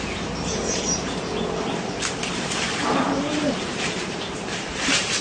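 Outdoor ambience with leaves and branches rustling and a few sharp snaps from someone climbing in a fruit tree, and a short low animal call about three seconds in.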